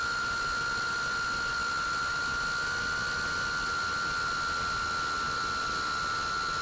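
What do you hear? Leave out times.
A GEPRC CineLog35 3.5-inch cinewhoop drone's motors and propellers, heard from the drone itself.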